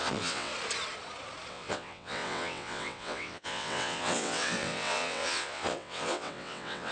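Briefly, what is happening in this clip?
Electric RC trucks driving on dirt: motor whine rising and falling with the throttle over tyre and dirt noise, with sharp knocks now and then.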